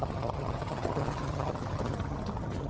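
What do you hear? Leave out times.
SUV driving slowly over a loose gravel shore, tyres crunching and popping on the stones over a low engine and road rumble. It grows louder as the SUV comes close to the microphone.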